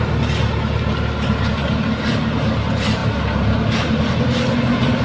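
Small Cửu Long dump truck's engine running steadily. Short scrapes come about once a second from a shovel digging into loose gravel.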